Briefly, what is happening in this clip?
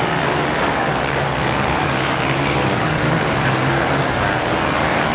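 A pack of motocross dirt bikes racing together, many engines running hard at once in a loud, continuous mass of sound whose pitches waver up and down.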